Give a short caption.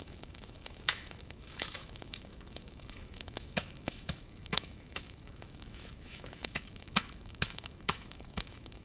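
Wood being worked by hand and with a hatchet: irregular sharp snaps, cracks and knocks, with some tearing.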